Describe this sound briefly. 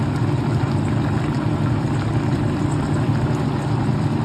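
A steady low hum with a hiss over it, unchanging in pitch and level, like a motor running in the kitchen.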